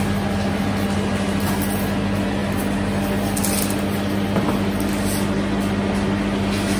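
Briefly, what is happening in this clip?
Steady low hum of bakery kitchen machinery.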